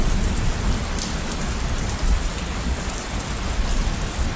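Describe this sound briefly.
Steady rain with rolling thunder.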